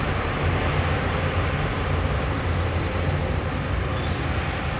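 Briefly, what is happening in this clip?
Diesel engines of Shantui crawler bulldozers running steadily.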